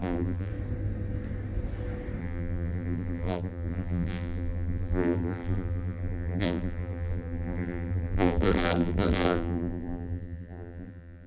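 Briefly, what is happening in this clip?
Old passenger lift (built 1979) running with a steady low rumble and a faint whine, with a few single clicks.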